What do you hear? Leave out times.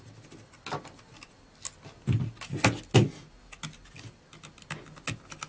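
Small clicks and knocks of hand work on a hexapod robot's metal frame: a screwdriver taking out small screws and the body being handled and turned over.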